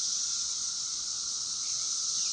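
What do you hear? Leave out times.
A chorus of Brood X 17-year periodical cicadas.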